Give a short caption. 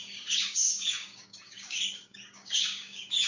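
Flock of budgerigars chattering, with a constant stream of chirps and warbles and many loud, sharp calls standing out from it.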